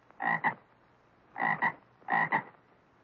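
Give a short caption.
A toad calling.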